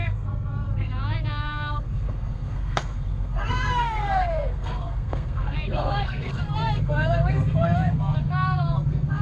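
Young female softball players shouting and chanting in high-pitched voices, with a single sharp crack about three seconds in, over a steady low rumble.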